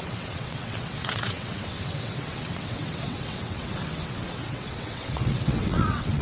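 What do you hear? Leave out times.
Outdoor ambience dominated by a steady, high-pitched insect drone, over a low rumble.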